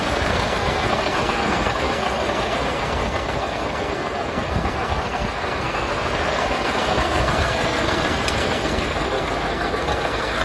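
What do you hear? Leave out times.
Scania truck's diesel engine idling steadily.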